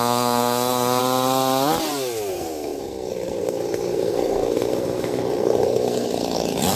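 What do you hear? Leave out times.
HP 60cc two-stroke gasoline chainsaw cutting through a mango tree branch, revved up in four bursts and dropping back toward idle between them.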